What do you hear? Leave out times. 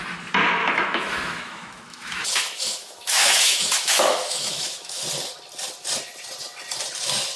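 Hydraulic engine hoist being pumped by hand as it lifts a Caterpillar 3412 cylinder head off the block.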